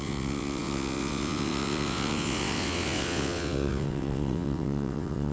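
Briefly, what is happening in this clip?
A 1967 Dodge Coronet 440's engine, fitted with aftermarket headers, running as the car drives up, growing louder as it approaches.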